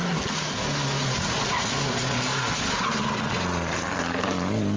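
Mitsubishi Lancer Evolution X rally car taking a tight hairpin. The engine note drops in steps as it slows and shifts down, the tyres skid on the tarmac, and near the end the engine revs rise as it powers out of the corner.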